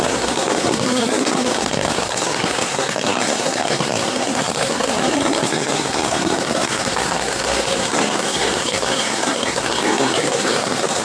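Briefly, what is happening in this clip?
Heavy rain falling steadily, a dense patter of drops.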